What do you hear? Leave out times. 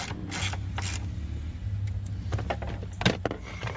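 A ratchet wrench tightening a Jeep Wrangler JL door hinge bolt.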